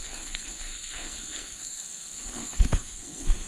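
Steady high chirring of insects, with two dull low thumps a little past two and a half and three and a half seconds in.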